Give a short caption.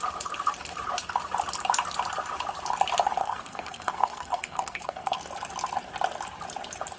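Keurig B3000 brewer dispensing coffee: a thin stream pouring and trickling into a mug.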